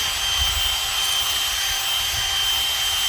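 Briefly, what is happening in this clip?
Stihl MS880 two-stroke chainsaw blipped up to high revs in short bursts, falling back to idle between them.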